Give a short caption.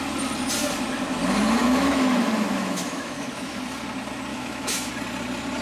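Automated side-loader garbage truck working at the curb: its diesel engine runs steadily, with a few short sharp air hisses.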